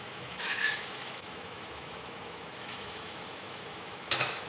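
Zucchini fritters deep-frying in a steel pan of hot oil: a steady sizzle that swells briefly about a second in as the skimmer stirs them. Near the end comes one sharp knock, the metal skimmer set against the pan.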